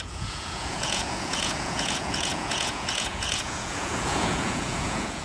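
A quick run of sharp clicks from a phone camera, about two or three a second, over the steady wash of ocean surf and wind on the microphone. A wave washes up on the beach a little past the middle.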